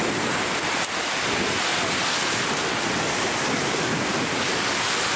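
Steady, loud wind buffeting the microphone over rushing water and waves while a Hobie catamaran sails with one hull flying.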